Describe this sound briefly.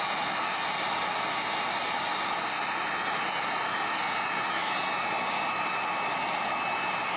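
Embossing heat gun running steadily, its fan blowing hot air in a constant rush with a faint whine, melting embossing powder on the outline of a watercolour painting.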